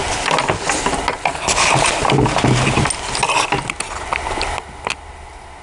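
Handling noise: rustling and knocking as the camera is picked up and turned, then a few scattered light clicks.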